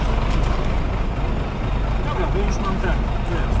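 Diesel truck engine running at low revs with a steady low hum, while a semi-trailer truck is manoeuvred slowly through a tight turn.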